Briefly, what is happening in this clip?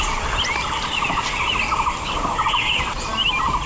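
Forest ambience of insects and birds.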